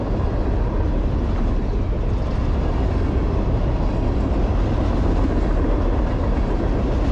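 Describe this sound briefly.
Norfolk Southern trash train's high-sided gondola cars rolling past close by: a steady, loud rumble of steel wheels on the rails.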